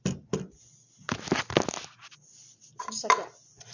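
A handful of short knocks and clatters from objects being handled and set down on a hard surface, in a few clusters with quiet between.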